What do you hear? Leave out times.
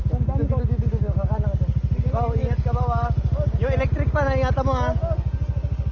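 Motorcycle engine idling close by, a steady fast low pulse.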